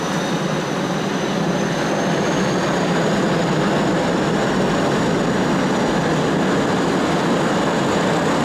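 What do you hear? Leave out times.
Turbine aircraft engine starting up.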